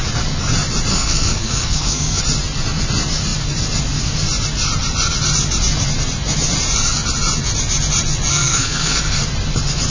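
Pencil scratching and rubbing across charcoal-toned drawing paper in many quick short strokes, over a steady low hum.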